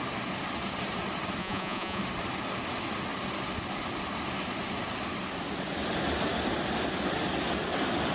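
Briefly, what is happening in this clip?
Waterfall pouring down a rock face: a steady, dense rush of falling water.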